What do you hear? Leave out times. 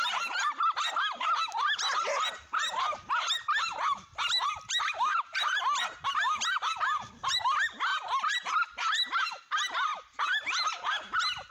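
Several dogs barking and yapping without pause, rapid overlapping high-pitched barks as they hold a tegu lizard at bay.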